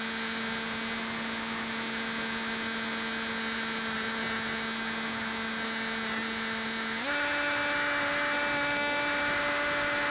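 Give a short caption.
Electric motor and propeller of a Hobby King Bixler model plane, heard through its onboard camera.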